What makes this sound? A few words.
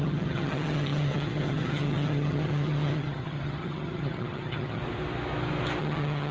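engine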